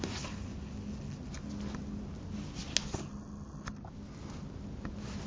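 Hand sewing by a tailor: soft rustle of jacket cloth and lining being handled and thread drawn through the fabric, with a few sharp little clicks.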